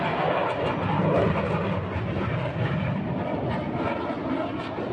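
Two military jet aircraft passing overhead: a loud, steady jet roar that swells about a second in and then eases slightly.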